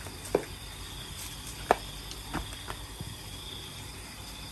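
Steady high trilling of night insects, with about five light knocks and clicks scattered through as things are handled.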